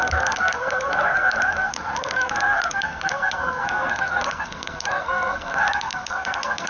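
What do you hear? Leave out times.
A large flock of geese calling, with many honks overlapping and frequent sharp clicks throughout.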